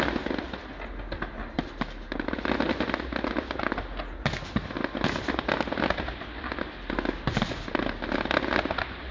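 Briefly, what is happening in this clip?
Display fireworks: aerial shells bursting in rapid, overlapping bangs with crackle.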